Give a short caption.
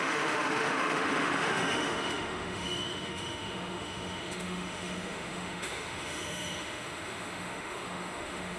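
Tortilla production line running: the motors and metal slat-chain conveyors of the dough sheeter and baking oven make a loud, steady machine noise with whining tones.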